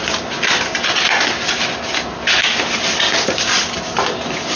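Cardboard packaging and its contents being handled: rustling and scraping, with several short, sharp scuffs as items are slid out of the box.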